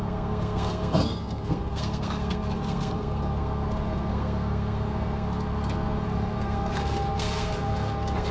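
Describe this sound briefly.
Scallop-dredging boat's engine and machinery running with a steady hum and low rumble, with a few short knocks.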